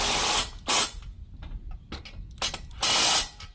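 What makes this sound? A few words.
power tool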